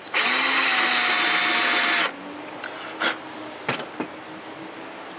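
Power drill with a Forstner bit running for about two seconds, boring a shallow hole a little deeper into a wooden bell top. A few light knocks follow.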